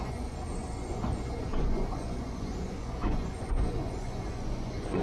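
Ford Model T rail car running along the track, heard from inside its wooden cab: a steady rumble from its four-cylinder side-valve engine and wheels, broken by several sharp knocks from the wheels on the rails, the loudest about two seconds and three and a half seconds in.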